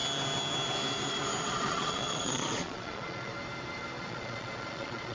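Band saw cutting through a thick paper book: a steady motor whine with the rasp of the blade in the paper. It starts suddenly and about two and a half seconds in drops to a quieter steady run.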